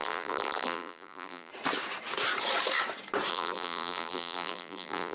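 Cardboard product box being handled and opened: flaps pulled open, with scraping, rustling and small clicks of cardboard, and a brief lull about half a second in.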